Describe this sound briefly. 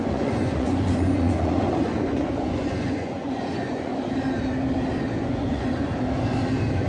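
Double-stack intermodal container cars of a BNSF freight train rolling past close by: a steady, loud rumble of steel wheels on the rails with a continuous hum.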